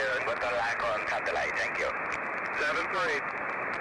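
Single-sideband voice heard through an amateur radio receiver on the FO-29 satellite downlink: a thin, narrow-band voice that the recogniser could not make out, over steady receiver hiss. The voice stops about three and a half seconds in, leaving only hiss.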